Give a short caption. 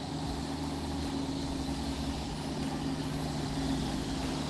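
Diesel engine of an International tractor-trailer hauling a loaded shipping container, running steadily and growing louder as the truck approaches and passes close by, with a low rumble under a steady engine drone.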